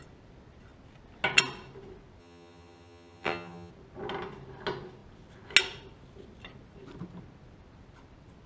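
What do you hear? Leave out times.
Machined metal pulley parts and a steel shaft clinking and clanking as they are handled and fitted together on a steel plate. A few light clicks come first.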